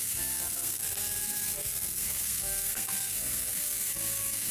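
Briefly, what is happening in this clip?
Sliced onions frying in hot oil in a pan, sizzling steadily as a wooden spatula stirs them. A few sharp taps come from the spatula knocking the pan.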